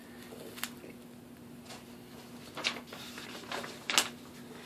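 Bubble wrap crinkling and rustling in the hands as a small wrapped package is handled, with a sharp click about a second in and a louder crackle about four seconds in, over a faint steady hum.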